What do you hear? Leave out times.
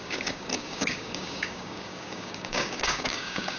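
Cardboard shipping box being handled and turned over on a wooden tabletop: irregular knocks, taps and short scrapes of cardboard against wood and hands.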